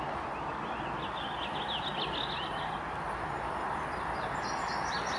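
An approaching MARC commuter train, a steady rumble that slowly builds, while a songbird chirps in quick runs about one and a half seconds in and again near the end.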